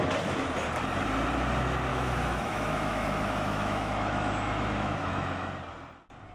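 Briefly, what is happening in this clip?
Diesel wheel loader running under load as its bucket pushes down brick walls, with masonry and rubble crashing and clattering.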